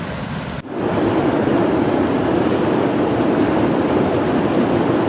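River water rushing through a shallow riffle: a steady noise that gets louder after a sudden cut about half a second in.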